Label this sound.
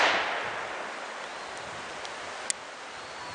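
gunshot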